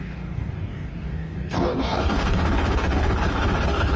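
Euro Ford 4560 tractor's diesel engine being started: it catches suddenly a little under two seconds in, then runs steadily at idle.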